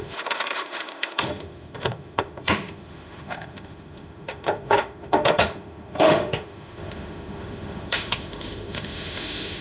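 Hard plastic clicks and knocks from an Electrolux front-loading washing machine's drain pump filter being twisted back into its housing and the round access cover being pressed shut, the loudest snap about five and a half seconds in.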